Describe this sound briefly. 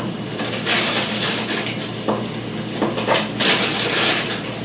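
Irregular crinkling, crunching and light clinks of kitchen handling at the stove as whole Ritz crackers go into a saucepan that is coming to the boil.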